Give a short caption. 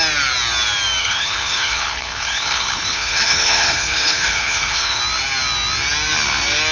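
Handheld rotary tool with a small bit grinding and shaping carved wood: a steady high motor whine with a grinding rasp.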